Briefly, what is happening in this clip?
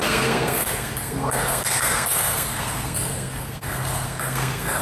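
Table tennis balls clicking irregularly off bats and tabletops in rallies around the hall, over a steady low hum, with voices in the background.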